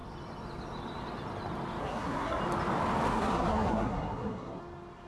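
A car driving past on the street: the engine and tyre noise swells to its loudest about three seconds in, then fades away.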